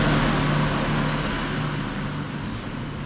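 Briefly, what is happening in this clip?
A vehicle driving past on a wet street.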